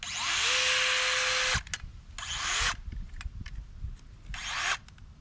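DeWalt DCS438 20V MAX XR brushless cut-off tool motor triggered four times, running free with no cutting wheel fitted. Each run is a whine that rises as the motor spins up. The first is held for about a second and a half, and the other three are brief blips.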